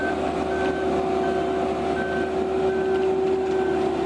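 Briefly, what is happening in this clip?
Boatyard travel lift running.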